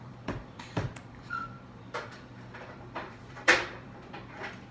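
Scattered light knocks and clunks of household objects being handled, with the loudest clunk about three and a half seconds in, over a steady low hum.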